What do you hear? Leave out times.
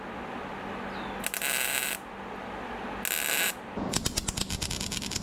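Wire-feed (MIG) welder tacking a sheet-metal patch panel.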